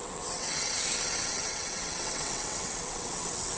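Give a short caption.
A Keisei Line electric commuter train pulling out of the station.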